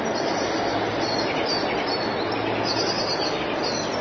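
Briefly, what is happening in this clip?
A few short, high bird chirps over a steady rushing background noise.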